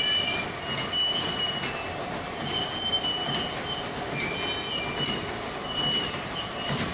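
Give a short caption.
Plastic bag making machine with a retrofitted servo drive running continuously: a fast, even mechanical clatter of its repeating stroke.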